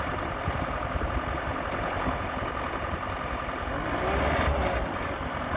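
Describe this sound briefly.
2015 Bobcat T590 tracked skid steer's 66 hp diesel engine running at idle.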